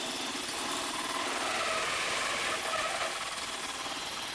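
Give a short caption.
Cordless drill running under load with a 1¼-inch hole saw cutting into a two-layer sheet-metal ammo box lid, with a steady grinding of the saw teeth and a wavering high squeal from the metal.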